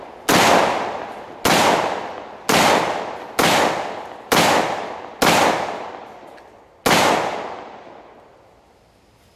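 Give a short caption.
Rock River Arms LAR-47, an AR-15-style rifle chambered in 7.62x39, fired semi-automatically.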